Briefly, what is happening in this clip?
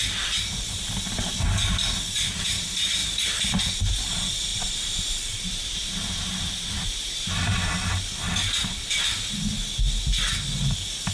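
Spray foam gun hissing in repeated short spurts as open-cell foam insulation is sprayed, over a steady high hiss. Occasional dull knocks and bumps come in between.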